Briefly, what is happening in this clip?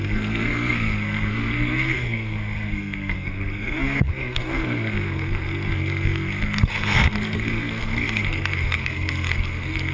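Honda TRX90 quad's small four-stroke engine being ridden hard, its pitch rising and falling over and over as the throttle is opened and closed.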